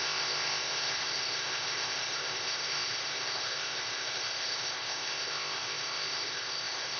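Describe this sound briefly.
A Bacharach diesel injection test stand running a Bosch VE rotary injection pump, a steady mechanical whine and hiss of the drive and the injectors spraying into the test cylinders.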